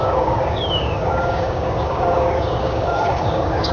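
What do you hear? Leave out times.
A steady chorus of many wild birds calling at a distance: a dense din of honking and gabbling from a large flock.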